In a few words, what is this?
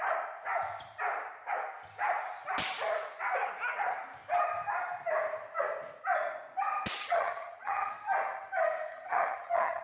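dog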